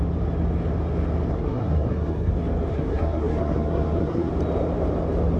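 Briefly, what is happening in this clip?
Steady engine and tyre noise inside a car's cabin while cruising at road speed: a continuous low hum under a haze of road noise.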